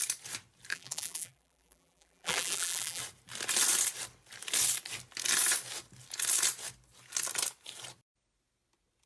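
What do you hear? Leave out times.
Hands squishing and stretching clear slime.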